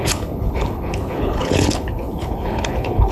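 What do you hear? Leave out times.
A person slurping, chewing and swallowing thin cornmeal porridge (hutu) from a stainless-steel bowl. The small wet mouth sounds come at an irregular pace.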